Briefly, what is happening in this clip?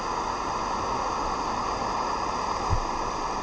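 Fire Maple Fixed Star X3 canister gas stove burning at full flame under its pot of water.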